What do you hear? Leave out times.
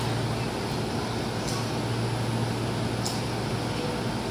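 Steady hum and hiss of an electric commuter train standing at the platform with its doors open, its air conditioning and onboard equipment running.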